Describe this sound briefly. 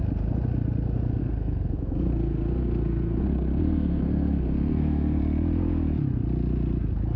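Dirt bike engine running while riding, its revs rising and falling with the throttle.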